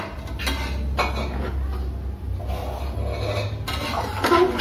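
A stainless steel spatula scraping and knocking against the sides of an aluminium pressure cooker as freshly pressure-cooked rice is stirred and fluffed: a few sharp scrapes in the first second or so, the first the loudest, and more near the end.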